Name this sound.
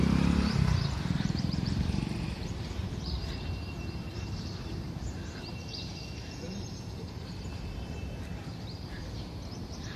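traffic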